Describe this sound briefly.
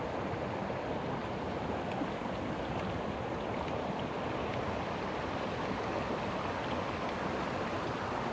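Mountain headwater stream rushing steadily over rocks and small cascades, an even wash of water.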